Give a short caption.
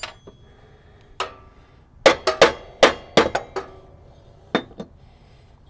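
Hammer tapping a steel taper-lock pulley, each strike ringing. There is a quick group of about five strikes.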